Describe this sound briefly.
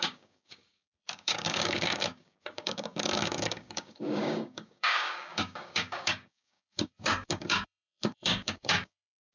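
Small magnetic balls clicking and rattling as sheets of them are slid, pressed and snapped together by hand. Runs of sharp separate clicks alternate with longer stretches of dense, rapid rattling, with short silent gaps between.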